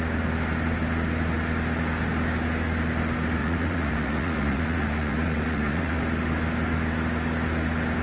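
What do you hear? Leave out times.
A Cessna 152's four-cylinder Lycoming O-235 engine and propeller droning steadily in cruise, heard inside the cabin with airflow noise. The pitch and loudness stay even throughout.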